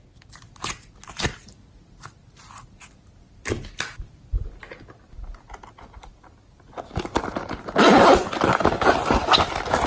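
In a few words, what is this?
slime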